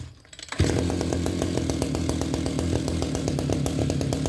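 Kioritz RM341 brush cutter's 37 mm two-stroke engine pull-started, catching under a second in, then running steadily at a low idle with even firing strokes.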